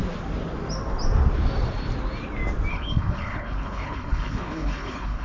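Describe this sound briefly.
Small birds chirping in short, scattered calls over an uneven low rumble of wind on the microphone.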